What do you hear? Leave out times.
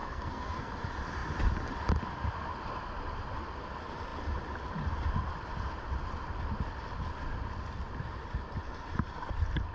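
Steady rush of river whitewater running through rapids, with irregular low buffeting of wind and spray on the microphone.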